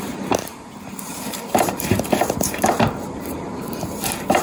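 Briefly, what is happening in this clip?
Sharp knocks and clicks of a knife scoring a raw lamb leg on a tray.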